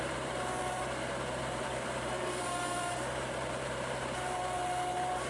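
Bobcat 763 skid steer's Kubota diesel engine running steadily at high revs as the machine drives, with a thin whine coming and going a few times over it.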